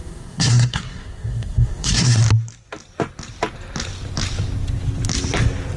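Muffled thuds and rustling from a rifle-mounted camera as the airsoft gun is shifted about, with a few faint sharp clicks between them.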